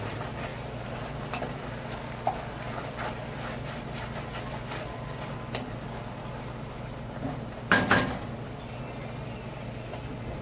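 Wooden spoon stirring caramelizing onions in an enamelled cast-iron pot, with soft scraping and a faint sizzle over a steady low hum. A louder double knock comes about two-thirds of the way through.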